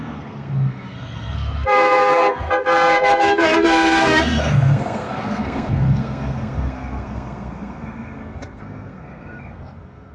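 Semi truck's air horn sounding a chord: one long blast about two seconds in, then a quick string of short toots. The truck then passes close with engine and tyre noise that fades away.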